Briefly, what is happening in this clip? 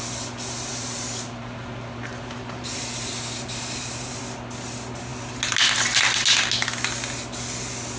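Aerosol spray paint can hissing in short bursts as parts are painted.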